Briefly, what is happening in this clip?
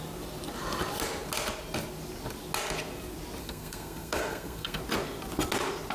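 Plastic snap clips of an HP Notebook 15 laptop's case panel clicking and popping as the panel is pried loose by hand: a string of sharp, irregular clicks.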